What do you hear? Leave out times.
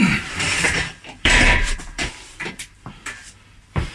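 A hard breath out with a short grunt.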